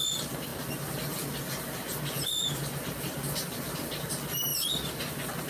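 Three short high-pitched squeaks, a little over two seconds apart, over a faint steady low hum.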